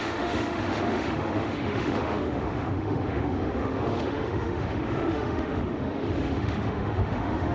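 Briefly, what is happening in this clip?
F-16 fighter jet's engine roaring through a low pass.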